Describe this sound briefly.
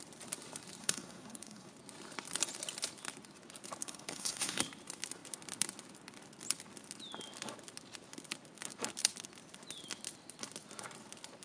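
Campfire crackling with frequent small, irregular pops.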